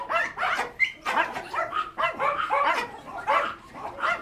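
Many caged dogs barking at once, short barks overlapping several times a second in a continuous din.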